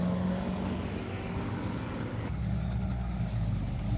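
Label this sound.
passing car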